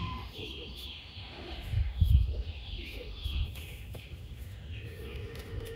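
Songbirds chirping in a steady series of short falling calls, with a few low thumps about two seconds in. Near the end a young goat kid gives one long bleat.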